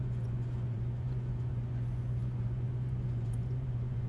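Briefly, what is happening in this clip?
A steady low hum, like a motor running, unchanging throughout, with faint background noise and scattered light ticks over it.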